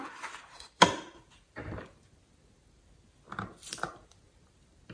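Rubber balloon squeaking and rustling in the hands, a sharp click about a second in, then small scissors snipping through the balloon's rubber tip about four seconds in.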